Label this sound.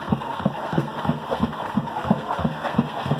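stirring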